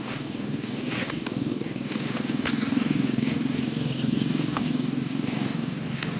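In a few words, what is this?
outdoor ambience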